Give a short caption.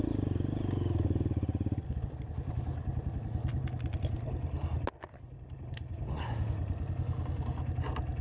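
Dirt bike engine running at low revs, pulsing steadily while the bike creeps down through dense brush.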